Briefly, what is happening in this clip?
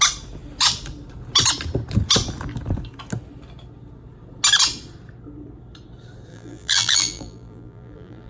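Baby green-cheeked conures giving short, scratchy begging squawks in a quick series.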